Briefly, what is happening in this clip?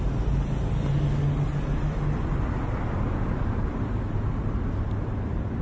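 Road traffic on a city street: a steady hum of vehicles.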